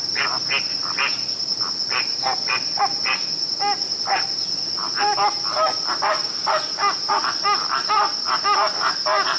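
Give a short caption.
Nature ambience: a steady, high-pitched insect trill with many short bird chirps over it.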